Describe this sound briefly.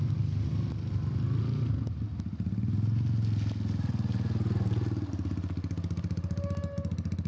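Motoland XR 250 single-cylinder enduro motorcycles running and revving as they ride through mud.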